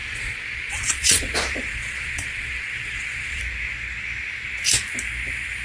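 Disposable pocket lighter being struck: two sharp clicks about three and a half seconds apart, the later strike catching a flame.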